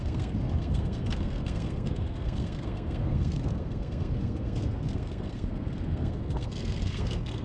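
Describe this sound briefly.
Wheels and frame of a dog-pulled rig rolling over a rough dirt track: a steady rumble with continual small rattles and clicks.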